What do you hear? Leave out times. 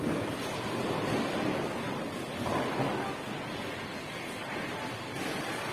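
Bowling alley din: bowling balls rumbling down the lanes and pins crashing.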